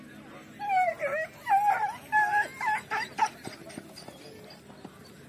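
Greyhounds whining and yelping in high, wavering cries for a few seconds, excited and straining to run as they are held at the start line. The cries fade out in the second half.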